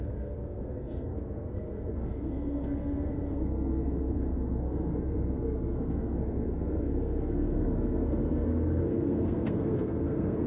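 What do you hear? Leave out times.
Semi truck's diesel engine running at low speed, heard from the cab as a steady low rumble.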